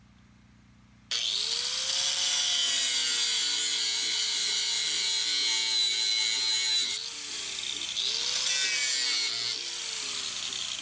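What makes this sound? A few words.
angle grinder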